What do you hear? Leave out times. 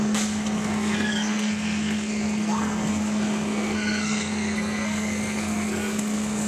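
Carnival ride machinery running with a steady, loud low hum as the Rock-N-Roll ride's tubs turn, with scattered high-pitched voices calling out now and then.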